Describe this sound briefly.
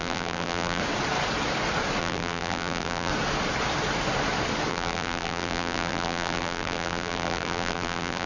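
Steady rain falling, a dense even hiss of drops.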